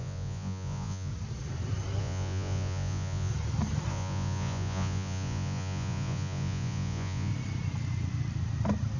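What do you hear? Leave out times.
A steady, high-pitched insect drone runs over a continuous low rumble.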